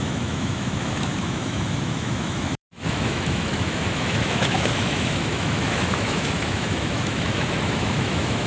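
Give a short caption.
Steady rush of fast-flowing river water, with wind on the microphone.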